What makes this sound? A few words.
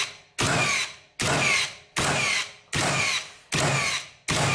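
nail gun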